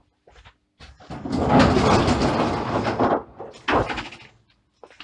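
Garage roller shutter door being rolled up: a loud, dense run of noise lasting about two seconds, then a single knock about half a second after it.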